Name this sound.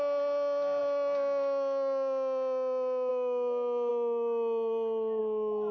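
goal call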